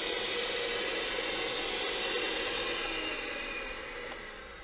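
Electric hand mixer running, its twin wire beaters whipping egg yolks and sugar in a stainless steel bowl with a steady motor whine. Near the end the motor slows and the sound fades as it is switched off.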